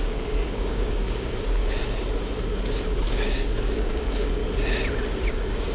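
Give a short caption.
Wind rushing over the camera microphone and the rumble of a bicycle rolling along a paved path, loud and steady, with scattered short clicks and rattles.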